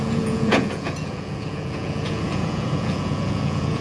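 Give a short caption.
Hitachi amphibious excavator's diesel engine running steadily under load.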